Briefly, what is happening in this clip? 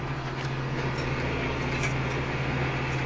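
Kubota M8540 tractor's four-cylinder diesel engine, heard from inside the cab, running steadily with the flail mower working behind.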